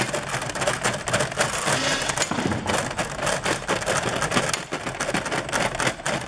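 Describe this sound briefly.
Small stamped steel parts clicking and clattering against each other and on stainless steel as a magnetic slide conveyor drags them out of a hopper and up its textured bed. The sound is a dense, uneven run of small metallic clicks.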